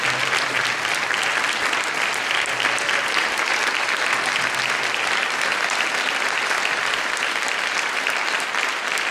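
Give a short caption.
Audience applauding steadily.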